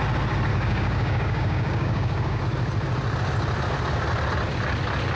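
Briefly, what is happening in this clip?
Diesel engines of Scania truck tractors driving slowly past one after another in a convoy, a steady low drone throughout.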